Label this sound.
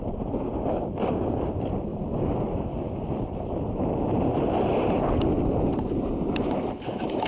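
snowboard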